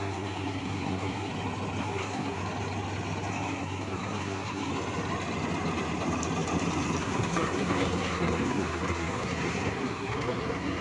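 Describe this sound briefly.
Preet 987 combine harvester running steadily under load as it cuts and threshes a standing crop: its engine and threshing machinery make a continuous mechanical noise over a strong, steady low hum.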